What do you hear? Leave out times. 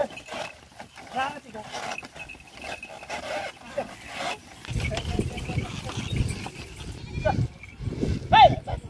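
Short, high, arching shouted calls from a cart driver urging on a pair of bullocks hauling a loaded cart.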